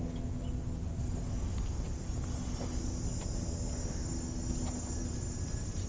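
Steady, high-pitched chorus of insects that grows louder about three seconds in, over a low rumble.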